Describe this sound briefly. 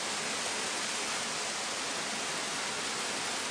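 Waterfall pouring down a narrow rock gorge close by: a loud, steady rush of falling and splashing water.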